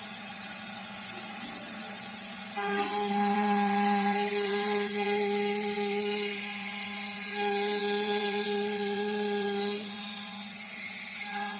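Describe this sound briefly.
Spindle of a CNC aluminium-profile milling and drilling machine running, its cutter working into an aluminium window profile between two drilled holes, over a steady hum and hiss.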